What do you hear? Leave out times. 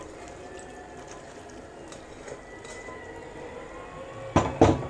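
Broth poured from a pot into a simmering pan of oxtail stew: a steady sound of pouring and bubbling liquid as a plastic spatula stirs.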